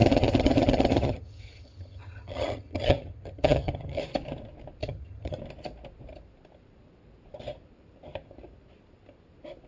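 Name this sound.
pneumatic engine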